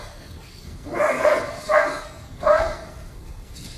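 Three short, loud animal calls, evenly spaced about three-quarters of a second apart, over a faint steady background.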